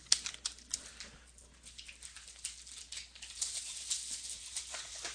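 Light clicks and rustles as a trading-card box is opened, then the plastic wrapper of a sealed card pack crinkling in the hands, the crinkling thicker over the last two seconds.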